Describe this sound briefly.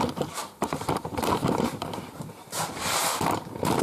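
Handling noise from a camera being picked up and moved: irregular knocks, clicks and rustling.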